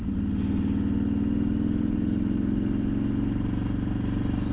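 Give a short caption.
Harley-Davidson Milwaukee-Eight 114 V-twin on a 2021 Road King Special pulling away from a stop and accelerating through the gears.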